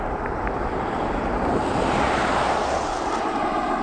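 A car passing by on the road: tyre and engine noise swelling to its loudest about halfway, then fading away with a falling pitch.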